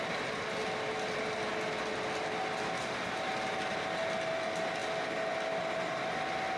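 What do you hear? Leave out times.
O-gauge model SD60M diesel locomotive's onboard sound system.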